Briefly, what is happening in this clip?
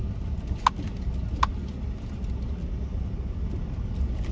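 Ford F-150 pickup driving on a sandy dirt road, heard from inside the cab: a steady low rumble of engine and tyres.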